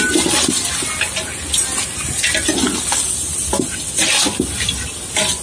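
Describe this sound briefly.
Chicken pieces and dried red chillies sizzling in a metal pot over a wood fire.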